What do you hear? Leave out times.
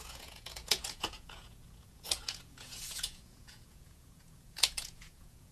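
Scissors snipping through a strip of paper in short, separate cuts, with paper being handled between them.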